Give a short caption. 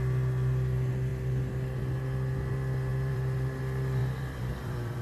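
Mercury 110 outboard motor running steadily at cruising speed, heard from aboard the small boat it pushes.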